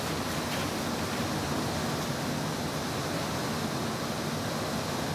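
Inside a streetcar pulling away from a stop: a steady rushing rumble from the running gear and motors, with a faint low hum under it.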